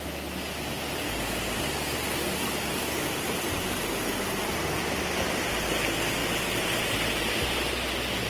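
Mountain stream rushing over rocks: a steady, even hiss of moving water.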